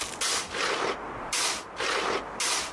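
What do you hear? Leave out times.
A bear digging in earth with its claws.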